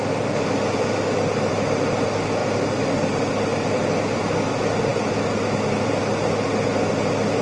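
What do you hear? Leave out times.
Tesla Model S climate-control fans ramped up with the air-conditioning compressor running: a steady rush of air over a low hum, heard inside the cabin.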